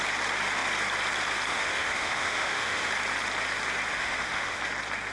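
Large audience applauding steadily, dying down near the end.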